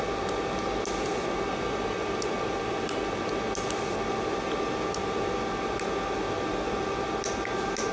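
Small plastic clicks of handheld remote-control buttons being pressed, scattered at first, then a quick run of about eight clicks near the end.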